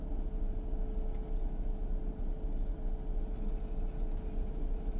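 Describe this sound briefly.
Claas Dominator 108 SL combine harvester running under load while its pickup header feeds a barley swath, heard from inside the cab: a steady, even drone of engine and threshing machinery with one constant hum riding over it.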